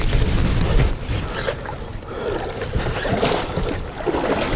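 Rushing river water and sloshing around a wading angler, with rumbling wind and handling noise on a moving camera's microphone.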